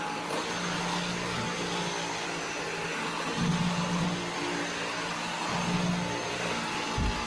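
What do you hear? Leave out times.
Cordless stick vacuum cleaner running steadily with a high motor whine as it is pushed over a rug and a wooden floor.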